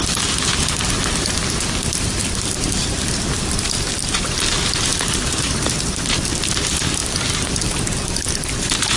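Wood fire crackling, with frequent sharp, irregular pops over a steady low rumble.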